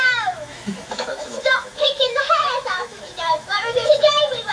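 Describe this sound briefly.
Indistinct chatter of children's and adults' voices, played back through a television's speaker.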